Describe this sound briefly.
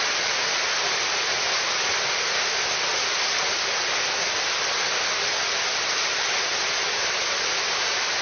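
Forest stream running, a steady even rush of water.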